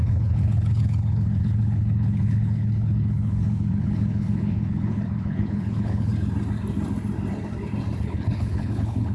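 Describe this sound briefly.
CSX GE ES40DC diesel locomotives under power pulling a departing freight.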